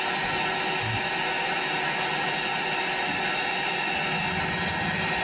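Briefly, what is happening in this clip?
Steady whirring drone of a small electric motor, with a few thin fixed whining tones over a constant hiss.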